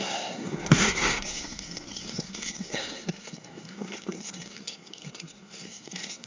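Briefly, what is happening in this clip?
Rustling and crackling of dry marsh grass and crusted snow while a trap is being handled and bedded close to the ground.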